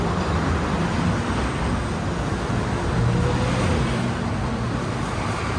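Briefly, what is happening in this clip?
Steady city road-traffic noise, a continuous rumble and hiss of passing vehicles.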